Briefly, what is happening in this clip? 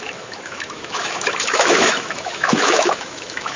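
Shallow water trickling and splashing.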